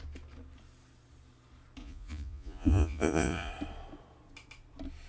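Light metal clicks and taps as the X-shaped heat sink retaining bracket on the Xbox One S's metal shield is worked loose, with one louder clatter and brief ringing about two and a half seconds in.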